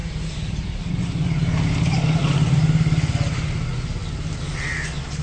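A motor vehicle's engine running, louder in the middle and then fading, with a crow cawing once near the end.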